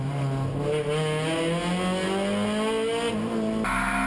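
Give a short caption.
Racing touring car engine heard from inside the cockpit, revving up and falling back in long sweeps as the driver accelerates, brakes and changes gear.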